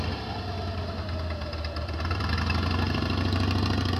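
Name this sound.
motorcycle engine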